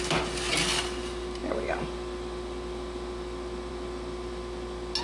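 Steady electrical hum, with two brief sharp clicks in the first second.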